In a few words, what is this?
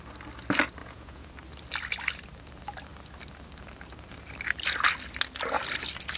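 water splashing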